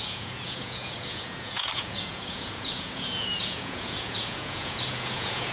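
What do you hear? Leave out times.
Many small birds chirping and singing in quick, overlapping calls, over the faint low hum of a distant diesel locomotive's engine.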